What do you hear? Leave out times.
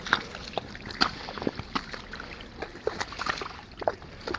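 Rubber boots wading through shallow water over mud: a run of irregular wet splashes and sloshes, one with each step.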